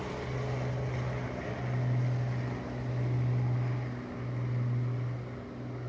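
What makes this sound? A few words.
helicopter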